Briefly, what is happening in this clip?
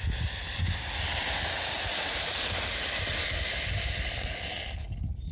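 Hot water being poured into a French press for campfire coffee.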